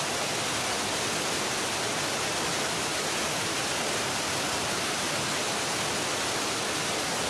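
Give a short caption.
Small waterfall and cascading mountain stream pouring over rocks.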